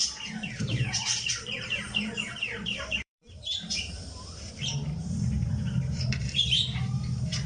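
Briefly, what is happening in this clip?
A bird chirping.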